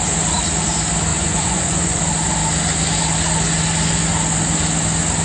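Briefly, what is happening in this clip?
A steady, high-pitched insect chorus over a low, steady hum, with no sudden sounds.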